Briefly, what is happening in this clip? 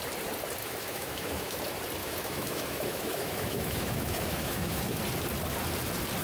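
Heavy rain falling steadily: a dense, even hiss with many sharp ticks of drops landing close by.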